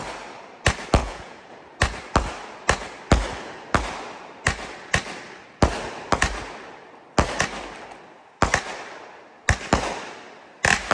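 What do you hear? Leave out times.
Aerial fireworks going off.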